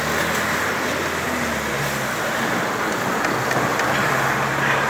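Car engine and road noise heard from inside the cabin while driving slowly: a steady low engine hum over tyre and wind noise, the engine note shifting about two seconds in.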